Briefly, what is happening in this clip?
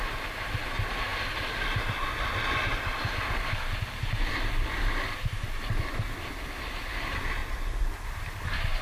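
Skis sliding and scraping over packed snow during a downhill ski run, under a steady low rumble of wind buffeting the camera's microphone.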